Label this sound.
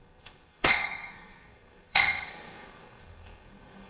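spoon and bowl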